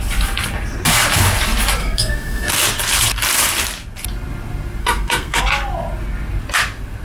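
Sheets of paper rustling as they are shuffled, then a few sharp clicks and knocks as the monitor stand's neck, aluminium with plastic panels, is lifted out of the styrofoam packing and handled. Three clicks come close together about five seconds in, and one more near the end.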